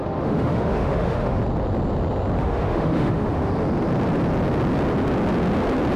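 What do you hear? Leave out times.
Wind buffeting the microphone of a helmet camera during a descent under an open parachute: a loud, rough, steady rush with a few brief lulls.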